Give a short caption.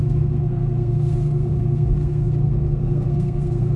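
Airbus A319 jet engines heard from the cabin over the wing, a steady low drone and whine at idle while taxiing.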